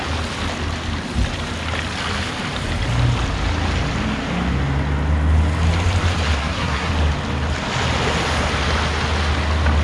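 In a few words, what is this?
waves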